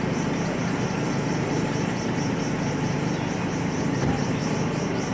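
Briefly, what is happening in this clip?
Steady outdoor arena ambience.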